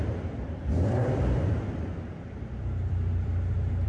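VL Commodore's three-litre six-cylinder engine blipped by the throttle, with one rev rising and falling about a second in, then settling back to a steady idle.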